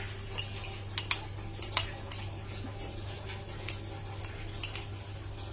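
Metal spoon clinking and scraping against a glass bowl of rice as spoonfuls are scooped, a scattering of light clinks with the loudest about two seconds in.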